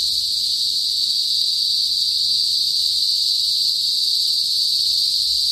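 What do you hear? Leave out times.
Cicadas (kuliglig) singing in the trees: one continuous, loud, high-pitched buzz that holds steady without a break.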